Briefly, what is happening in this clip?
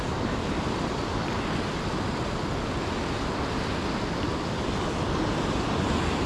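Ocean surf breaking and washing up the beach: a steady rushing noise, with wind blowing on the microphone.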